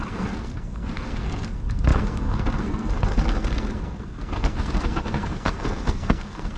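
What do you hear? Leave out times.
Mountain bike tyres rolling fast over a loose gravel and stone trail: a dense, steady crackle and crunch of stones, with many small knocks from rocks under the wheels.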